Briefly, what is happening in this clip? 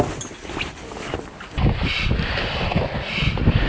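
Wind buffeting the microphone, with rustling and handling noise.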